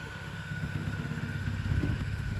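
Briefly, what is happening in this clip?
Isuzu TFR pickup with a swapped-in 1.9-litre engine, running.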